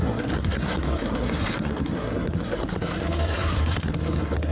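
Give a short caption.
Fireworks display: a continuous barrage of bangs and crackles, with shells bursting in quick succession.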